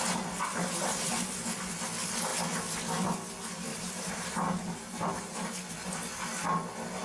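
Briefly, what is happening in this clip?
Dried coffee beans poured from a plastic bucket into the hopper of a coffee huller.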